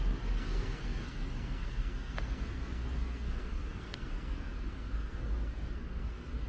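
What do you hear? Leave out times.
City traffic on rain-wet streets.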